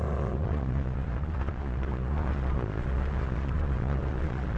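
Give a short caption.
Honda Grom's 125 cc single-cylinder four-stroke engine through a Yoshimura RS-2 exhaust, heard from the moving bike.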